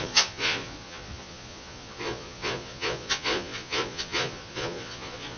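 Cat scratching and pawing in granular cat litter in a litter box: a string of faint, short, irregular scratchy rustles of shifting litter grains.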